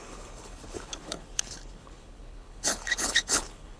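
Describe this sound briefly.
A knife blade shaving thin curls off a stick of dry wood to make feather sticks, heard as short, sharp scraping strokes.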